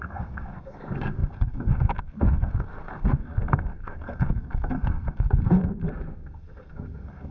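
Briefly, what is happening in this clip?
Choppy water slapping and splashing against the hull and ama of a one-person outrigger canoe (OC1), in irregular slaps and splashes.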